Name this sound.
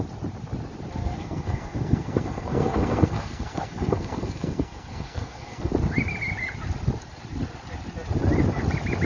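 wind noise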